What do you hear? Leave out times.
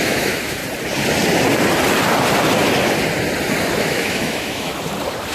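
Sea waves breaking on a sandy beach.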